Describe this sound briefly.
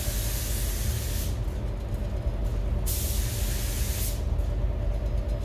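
Compressed-air paint spray gun hissing in bursts.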